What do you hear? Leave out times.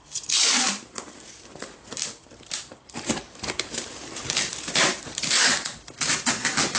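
Clear packing tape pulled off its roll in several noisy strips and pressed down onto a cardboard box to seal the flaps shut.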